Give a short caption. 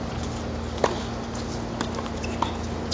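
Tennis balls struck by rackets and bouncing on a hard court during a rally. Sharp pops come at irregular intervals.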